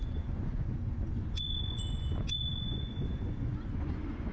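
Bicycle bell rung with single bright dings, about five in all, spaced one to two seconds apart, each ringing out briefly, over a steady rumble of wind on the microphone while riding.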